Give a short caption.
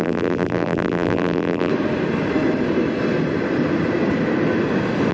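Autorack freight cars rolling past at close range: a loud, steady rumble and rattle of steel wheels on rail and the cars' steel bodies, unbroken throughout.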